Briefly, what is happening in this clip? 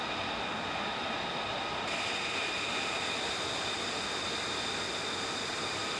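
F-35B Lightning II's F135 turbofan engine running on the ground: a steady jet whine made of several high tones over a rushing roar. It jumps abruptly in level and tone a few times.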